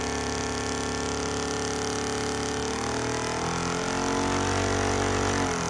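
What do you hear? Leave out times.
Motor-driven spark plug test machine being run up in speed.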